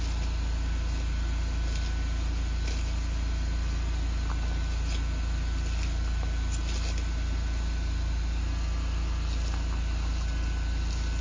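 Steady low hum from an unseen source, with faint crisp crunches now and then as a sulcata tortoise bites into romaine lettuce.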